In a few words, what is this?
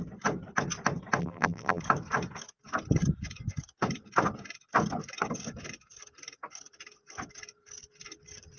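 hand tool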